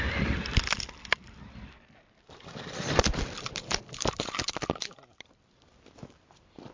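Kyosho Foxx VE electric RC truck driving through loose dirt right at a ground-level camera, a loud rush of tyres and spraying dirt that dies away after a couple of seconds. Then a quick run of sharp cracks and knocks as the camera is knocked over and tumbles in the dirt, followed by a few faint knocks.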